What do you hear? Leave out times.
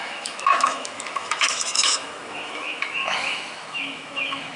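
Light metallic clicks and taps as a cogged pulley and toothed hook belt in a Prodigy longarm quilter's aluminium head are worked loose by hand.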